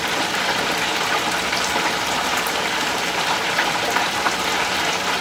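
Chicken wings frying in hot oil: a steady crackling sizzle of many small pops.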